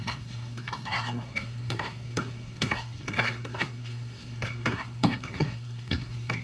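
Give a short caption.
A utensil stirring and scraping in a frying pan as instant fried noodles are stir-fried, with sizzling, in repeated irregular strokes over a steady low hum.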